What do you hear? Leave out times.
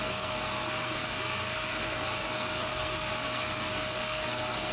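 Gas torch flame hissing steadily into a clay melting dish as it melts karat gold scrap together with inquarting silver, with a steady tone running through the hiss.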